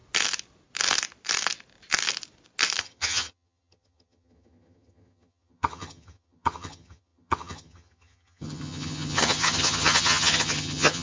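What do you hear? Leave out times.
Hands squeezing and kneading slime and clay.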